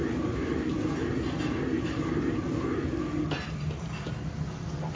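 Restaurant wok-range gas burner's flame rushing steadily under a steel wok, with clinks of wok and ladle. The rush eases after a sharp clink about three and a half seconds in.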